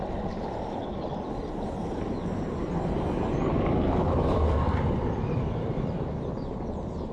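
Wind and road noise rushing over the camera microphone while riding a gravel bike, swelling to a peak about halfway through and then easing.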